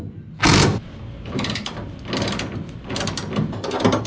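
Hand ratchet clicking in short strokes, tightening the bolts that hold a jig to a car body, with one louder sharp noise about a second in.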